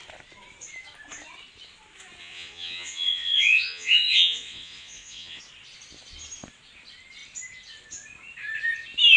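Small birds chirping in quick, high, gliding chirps, with loud clusters about two and a half to three and a half seconds in and again near the end and fainter chirps in between.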